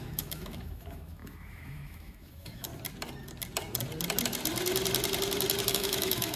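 Juki MS-3580 feed-off-the-arm three-needle double-chainstitch industrial sewing machine starting up about two-thirds of the way in and stitching denim: a rapid needle clatter over a motor whine that climbs in pitch near the end. Before it starts there are only a few light clicks.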